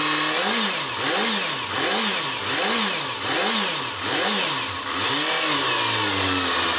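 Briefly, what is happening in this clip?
Kawasaki ZXR250's 250 cc inline-four engine revved at a standstill.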